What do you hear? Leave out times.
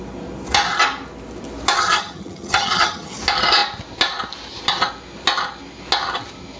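Kitchen knife chopping soft eggplant and squash flesh on a wooden cutting board.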